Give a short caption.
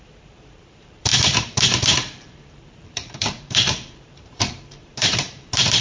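Olivetti Lettera 32 manual typewriter being typed on.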